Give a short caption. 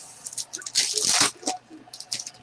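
Trading cards being handled, slid and set down on a table.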